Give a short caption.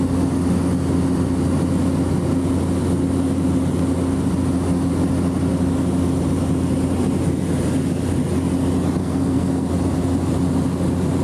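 Cabin noise of a Cessna 208B Caravan in flight: its single Pratt & Whitney PT6A turboprop engine and propeller running with a steady, loud drone, heard from inside the cabin.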